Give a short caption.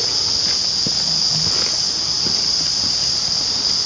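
Steady high-pitched insect chorus, with a hiker's footsteps scuffing and knocking on rock.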